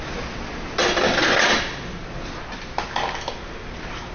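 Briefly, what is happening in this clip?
Metal clanks and knocks from tools and mounting brackets as a rooftop tent is fitted to a car's roof rack.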